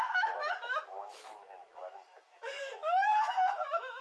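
A woman crying and wailing in distress, with high-pitched cries that rise sharply in pitch. There are two loud bouts, one at the start and one near the end, with quieter sobbing between them.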